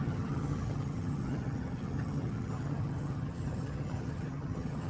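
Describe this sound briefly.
Steady low engine and road rumble inside a moving vehicle's cabin, swelling and easing slightly as it drives.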